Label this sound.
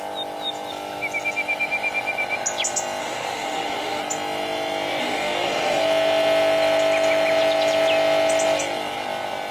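air pump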